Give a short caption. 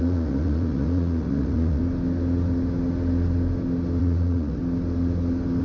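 Twin piston engines and propellers of a light twin aircraft running steadily, heard inside the cabin.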